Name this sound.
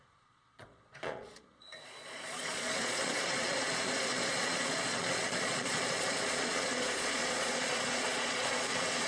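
cordless drill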